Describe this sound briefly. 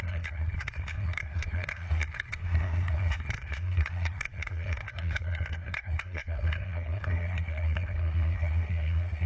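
Airflow rushing over a camera mounted on a hang glider's wing in flight: a loud, steady low rumble of wind on the microphone, with constant crackling buffets.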